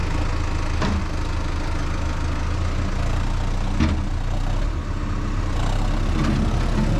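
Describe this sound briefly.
Feed mixer wagon running under tractor PTO drive with a steady hum.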